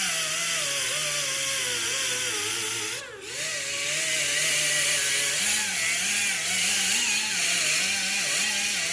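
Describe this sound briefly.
Pneumatic die grinder running against a small metal fender: a hissing whine whose pitch wavers as the tool is pressed into the metal and eased off.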